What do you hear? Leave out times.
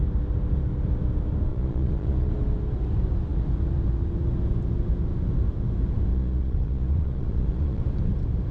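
BMW 325d E90's 3.0-litre straight-six turbodiesel, heard from inside the cabin, accelerating hard through the manual gears.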